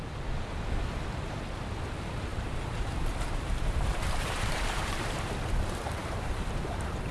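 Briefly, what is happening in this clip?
Wind buffeting the microphone on open water, a fluttering low rumble.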